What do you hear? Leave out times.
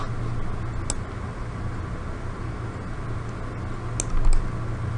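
Computer mouse clicks, sharp and irregularly spaced, about nine in all, over a low steady hum.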